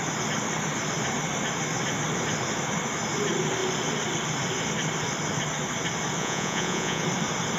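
Hot oil sizzling faintly and steadily as a bhatura deep-fries in a steel kadhai.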